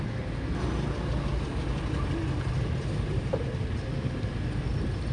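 Busy night street-market ambience dominated by a steady low rumble, with faint voices now and then.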